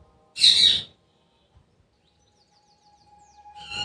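Mostly quiet, with a short hiss just under a second in. Near the middle comes a faint, quick run of about six short, high, falling chirps, and a faint steady tone follows toward the end.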